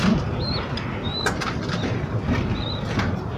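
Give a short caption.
Domestic pigeons feeding on grain.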